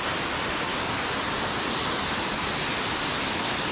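Rushing water: a loud, steady rush with no let-up.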